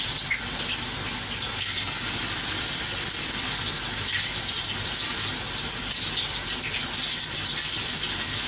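Kitchen faucet running steadily over leafy greens held in a plastic colander as they are rinsed, the water splashing into a stainless steel sink.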